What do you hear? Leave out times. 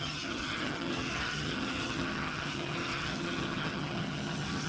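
Kawasaki KX450F four-stroke single-cylinder motocross engine heard from on the bike, revving up and down as the rider accelerates and eases off around the track, under steady wind hiss.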